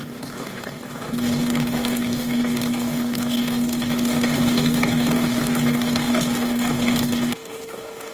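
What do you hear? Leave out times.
Water running and trickling through the PVC grow channels of a homemade hydroponic system, over a steady hum from the system's pump.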